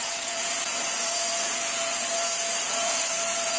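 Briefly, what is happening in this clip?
Corded stick vacuum cleaner running steadily, a constant motor whine over the rush of air, as its floor head is pushed back and forth over an artificial grass mat.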